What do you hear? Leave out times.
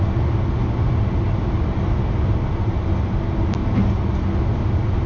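NS VIRM double-deck electric intercity train running at speed, heard from inside the driver's cab: a steady, even, low rumble.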